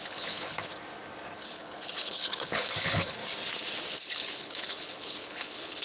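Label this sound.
newspaper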